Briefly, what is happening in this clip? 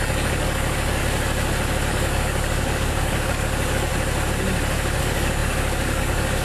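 Irrigation boom spraying water under pressure: a constant hiss over a steady, unchanging machine drone, like a motor or pump running at constant speed.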